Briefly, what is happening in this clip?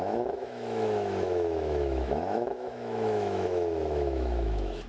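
Volkswagen Golf GTI Mk7's turbocharged 2.0 TSI engine through an aftermarket Baq Exhaust turbo-back exhaust with active valves. With the valves open it gives a string of quick free revs, each rising sharply and falling away.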